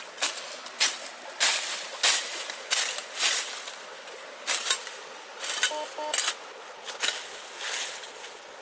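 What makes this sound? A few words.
digging tool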